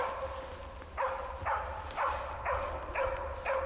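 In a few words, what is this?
dog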